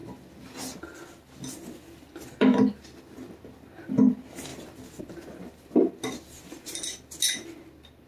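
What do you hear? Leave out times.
Metal hand tools, an adjustable wrench among them, clinking and knocking against the water supply nut under a toilet tank while it is being disconnected: a dozen or so irregular sharp clicks.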